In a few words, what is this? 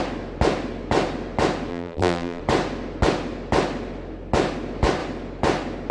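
rifle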